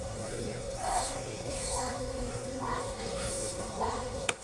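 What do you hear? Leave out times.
A dog barking off and on, with voices in the background and a steady hum underneath.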